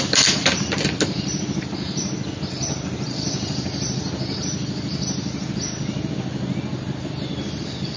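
A few sharp clicks within about the first second, from the PCP air rifle being worked between shots to chamber the next slug. Then a quiet stretch with faint, evenly spaced insect chirps over a low, steady background.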